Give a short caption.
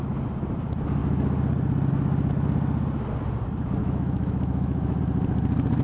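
Cruiser motorcycle engine running under way on the road.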